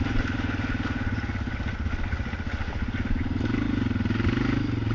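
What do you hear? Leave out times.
Yamaha Raptor 250 ATV's single-cylinder four-stroke engine running under changing throttle, its pitch rising and falling, with occasional sharp knocks.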